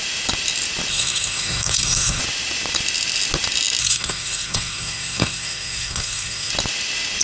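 Marker tip tapping dots onto a whiteboard: sharp single taps about two-thirds of a second apart in the second half, after a few fainter taps and scratches about one and a half seconds in.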